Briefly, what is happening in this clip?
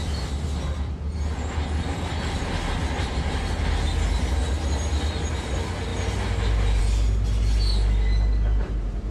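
Heavy earthmoving machinery running, with a deep engine rumble and an intermittent high-pitched metallic squeal.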